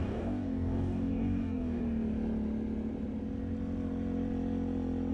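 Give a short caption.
Can-Am Outlander ATV's V-twin engine running while riding.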